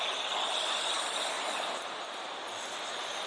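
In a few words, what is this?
road traffic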